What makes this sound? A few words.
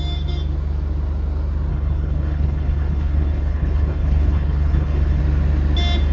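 truck engine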